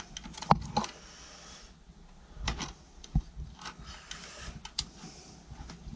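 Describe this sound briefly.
Scattered light clicks and taps of fingers handling a plastic wall thermostat's backplate and its screw.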